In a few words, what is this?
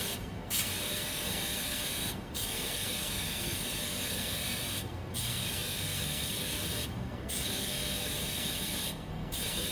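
welding arc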